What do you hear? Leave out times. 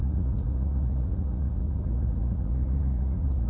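Steady low rumble inside a car cabin, with the engine idling and the climate control running, and a few faint clicks.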